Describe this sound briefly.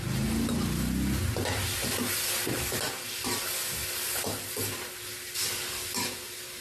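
Metal spatula scraping and clinking against an aluminium wok as chicken pieces and tomatoes are stirred over the flame, with a steady frying sizzle underneath.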